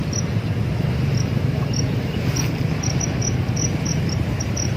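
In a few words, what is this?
insect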